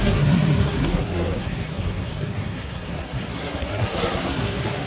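A steady low rumble of background noise, with faint voices in the background.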